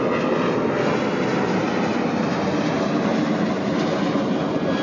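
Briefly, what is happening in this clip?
A British Airways Boeing 787's Rolls-Royce Trent 1000 jet engines while it taxis.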